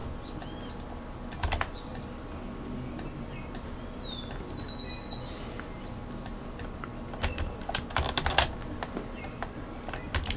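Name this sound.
computer keyboard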